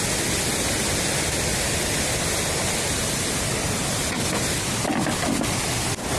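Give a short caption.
Fast-flowing jungle stream rushing over rocks, a steady even rush of water.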